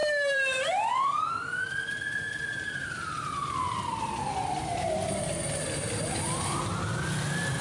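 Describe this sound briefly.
Emergency vehicle sirens.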